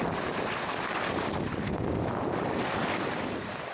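Wind on the microphone over the hiss and scrape of skis on packed snow, rising and falling in swells as the skier turns.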